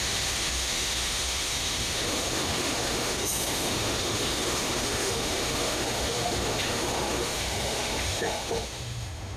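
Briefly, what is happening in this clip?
Battered chicken pieces deep-frying in a wok of hot oil: a steady sizzle.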